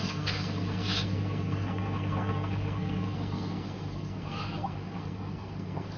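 Inflatable spa's filter pump running with a steady hum, circulating the water so that it trickles and swirls in the tub.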